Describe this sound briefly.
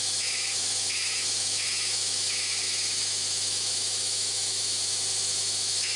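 Belt grinder with an 80-grit belt running steadily while a steel twist drill bit is sharpened on it.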